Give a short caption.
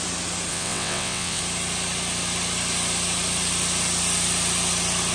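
Pressure washer spraying a concrete patio, a steady hiss of high-pressure water over the hum of the machine, rising and falling in loudness as the wand moves.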